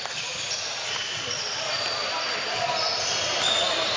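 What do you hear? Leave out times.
Basketball bouncing on a hardwood gym court during a game, with repeated short knocks and unclear voices of players and spectators echoing in a large gymnasium.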